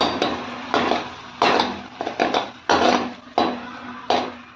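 Brass spoon clinking and scraping against a hammered brass kadai while stirring tomato purée into the masala: a run of about ten sharp metallic clinks at uneven intervals.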